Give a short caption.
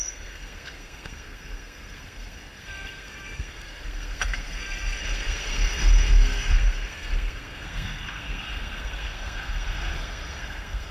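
Wind rushing over a helmet-mounted camera's microphone while cycling in city traffic, with the noise of surrounding vehicles.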